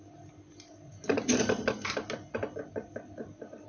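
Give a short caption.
Small clicks and rattles of wires, a perfboard and a soldering iron being handled on a workbench.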